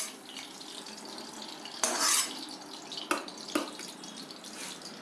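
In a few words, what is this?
spoon and pan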